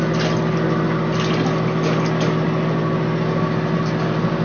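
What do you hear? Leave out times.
A few small drips and splashes into toilet bowl water as a drunk man hangs his head over the bowl to vomit, over a steady loud hum.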